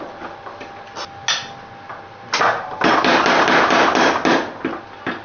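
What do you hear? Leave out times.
Mechanical power hammer striking a red-hot knife blank on its anvil.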